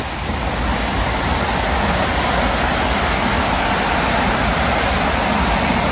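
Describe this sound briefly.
Steady motorway traffic on a wet road: the continuous hiss of tyres on rain-soaked tarmac as cars, vans and lorries pass.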